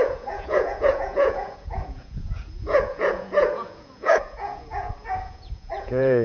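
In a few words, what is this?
dog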